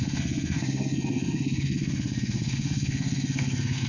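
Toyota Corolla 4A-F four-cylinder engine idling steadily, with an even, fast pulse.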